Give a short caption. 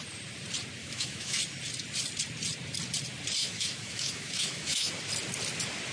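Dry garden plant material being worked by hand.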